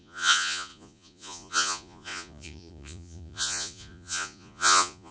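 Crispy oven-roasted potato fries crunching, about seven short, sharp crunches spread over a few seconds; the crunch shows how crisp the roasted crust is.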